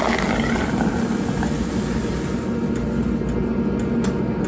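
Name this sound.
liquid pouring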